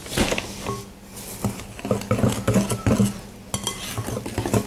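Wire whisk stirring cake batter in a glass mixing bowl, its metal wires clicking and scraping unevenly against the glass, with one sharp knock less than half a second in.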